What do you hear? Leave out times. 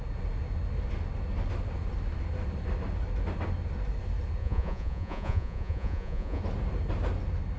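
Hankai Tramway streetcar running along its track, heard from inside the car.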